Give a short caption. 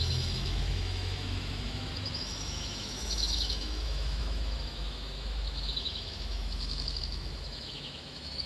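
Small birds chirping.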